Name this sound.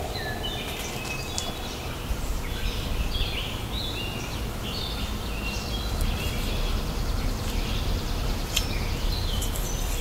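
knife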